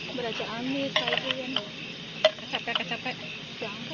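A metal spoon stirring chunks of marinated meat in an aluminium tin, scraping and clinking against the metal sides with a few sharp clinks, the loudest about two and a half seconds in. Crickets chirp steadily behind.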